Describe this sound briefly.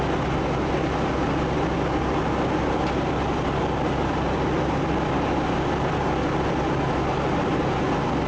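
Car ferry's diesel engines running, a loud steady drone with a low hum that does not let up.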